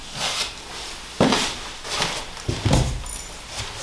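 Footsteps on a wooden plank floor: a few separate heavy steps with low thuds, about a second and a half apart.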